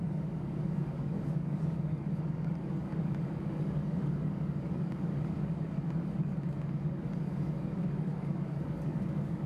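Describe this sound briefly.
Cabin noise inside an Airbus A320-214 taxiing, heard at a window seat over the wing: a steady low drone of the CFM56 engines at taxi power with the rumble of the aircraft rolling on the taxiway.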